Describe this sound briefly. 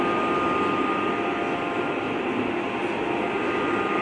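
Steady background hiss and hum.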